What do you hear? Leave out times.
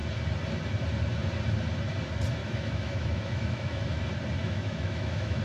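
Water at a rolling boil in a wok on a gas burner, a steady bubbling rumble.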